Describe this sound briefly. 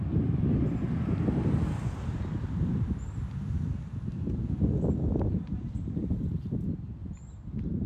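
Street ambience picked up by a phone microphone while walking: an uneven low rumble of wind buffeting the microphone.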